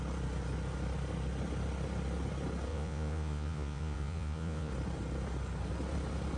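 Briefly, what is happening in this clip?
Honda CRF450R dirt bike's single-cylinder four-stroke engine being ridden and revved, its pitch rising and falling through the gears.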